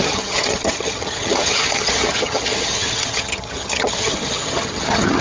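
Water spinach being harvested by hand: a few sharp snips as the stems are cut, amid rustling of the leaves.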